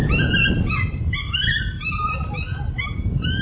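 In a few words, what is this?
coyote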